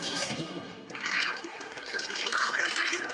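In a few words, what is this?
diesel train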